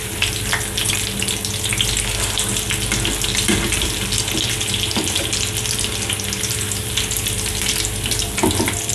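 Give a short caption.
Breaded chicken pieces shallow-frying in hot oil in a pan: a steady, fairly quiet sizzle with scattered crackling pops.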